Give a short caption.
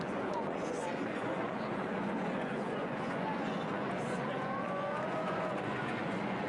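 A formation of Chinook tandem-rotor helicopters passing overhead together, making a dense, steady rotor and engine drone. Voices are heard over it.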